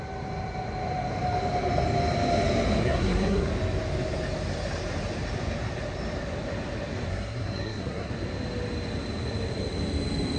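Stadler FLIRT electric multiple unit pulling into a station alongside: steady rumble of wheels on the rails with a slowly falling whine as the train slows. It is loudest about one and a half to three and a half seconds in.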